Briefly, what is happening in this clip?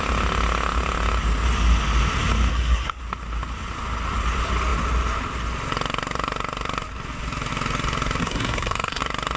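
Racing kart engine running hard at speed, heard onboard the kart, with a heavy low rumble underneath.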